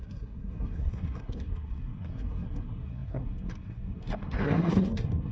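Wind buffeting the microphone over water lapping at a small boat's hull, with scattered light clicks and a louder rushing gust about four and a half seconds in.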